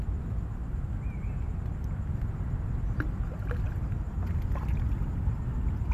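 Wind buffeting the microphone: a steady low rumble, with a few faint clicks about two and a half seconds in and again near the end.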